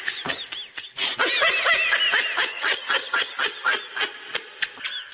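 High-pitched laughter in quick repeated squeals, several a second, with a brief gap about a second in.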